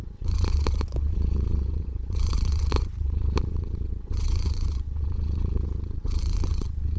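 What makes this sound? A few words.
cat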